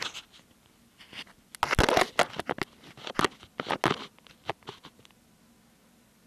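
Camera handling noise: rustling, rubbing and scattered knocks as the recording device is moved about and set in place, thickest around one and a half seconds in, then quiet for the last second or so.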